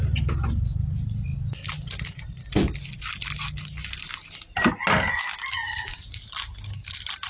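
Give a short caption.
Foil seasoning sachets crinkling and being cut and squeezed into an instant noodle cup, with a rooster crowing in the background.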